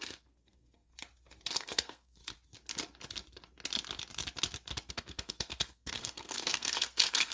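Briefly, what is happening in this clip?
Plastic sachet crinkling and crackling as hands squeeze and work it to shake out the last of the powder, in several spells with short pauses between.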